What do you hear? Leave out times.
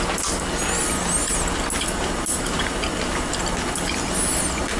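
Close-up chewing of raw beef yukhoe, with wet mouth sounds and scattered sharp clicks and taps, over a steady low hum.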